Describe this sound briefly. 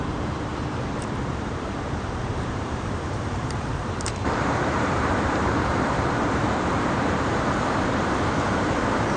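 City street traffic.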